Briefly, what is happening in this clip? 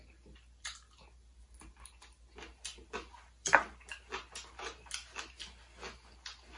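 A person eating crispy fried chicken close to the microphone: irregular crunches, clicks and smacks of chewing.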